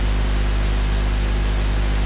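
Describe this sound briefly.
Steady hiss with a low electrical hum underneath.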